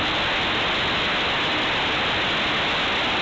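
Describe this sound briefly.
Loud, steady rushing hiss of airflow over a small wing-mounted camera's microphone, with a faint, on-and-off hum beneath it.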